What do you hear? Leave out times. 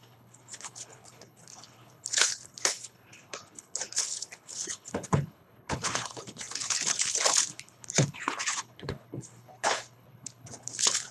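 Shrink wrap on a sealed card box being slit with a box cutter and torn off, crinkling, in short bursts of tearing with sharp clicks and scrapes of handling. A faint steady hum runs underneath.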